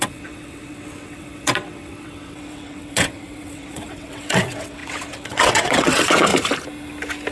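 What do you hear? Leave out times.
Water pouring and splashing into a plastic tub in several surges.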